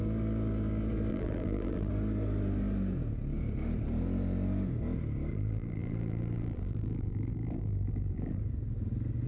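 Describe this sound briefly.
CFMoto CForce 600 Touring ATV's single-cylinder engine, heard from the machine itself.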